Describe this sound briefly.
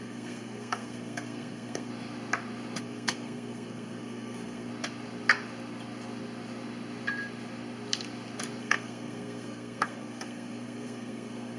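Steady low background hum, with a dozen or so scattered sharp clicks of chess pieces being set down on the board and taps on the chess clock.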